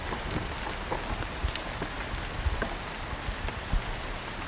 Walking Festival of Sound
13 October 2019
Abandoned playground. Twisting on metals swings.